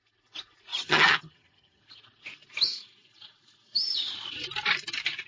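Birds chirping in short scattered calls, with louder rustling bursts about a second in and again for over a second near the end.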